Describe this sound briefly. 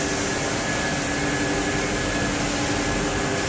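Pellet production line running steadily: a constant machinery drone from its motors and fans, with several steady hums and a high whine on top.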